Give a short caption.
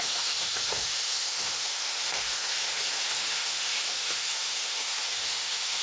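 Pieces of Thomson (horse mackerel) frying in hot oil in a pan: a steady sizzle.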